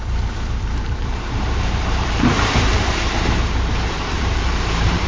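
JCB 3DX backhoe loader's diesel engine running with a steady low drone, while a rushing hiss swells from about halfway and fades near the end as soil is dumped from the bucket into a tractor trolley.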